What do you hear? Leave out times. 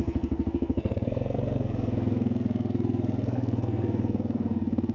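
Yamaha Wolverine side-by-side's engine running at low revs with a steady pulsing beat, swelling and easing a little a few times with the throttle as the machine crawls over rock.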